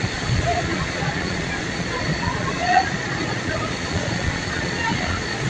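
Steady machinery noise of a garment factory floor, with faint voices in the background.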